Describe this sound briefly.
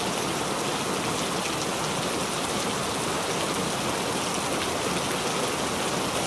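Heavy rain falling steadily: an even hiss of rainfall with small drop impacts scattered through it.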